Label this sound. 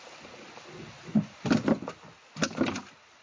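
boat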